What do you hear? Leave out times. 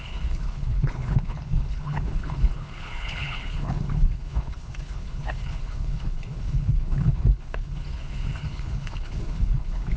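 Sea kayak paddling.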